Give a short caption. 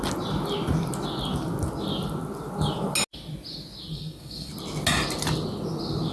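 Food being stirred and mixed in a bowl with a utensil: a continuous mixing noise with frequent irregular clinks against the bowl.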